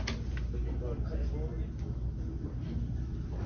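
Store room tone: a steady low hum with faint voices in the background, and a sharp click just after the start.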